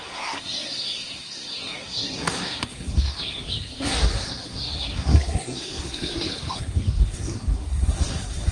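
Small birds chirping over an uneven low rumble that swells from about three seconds in.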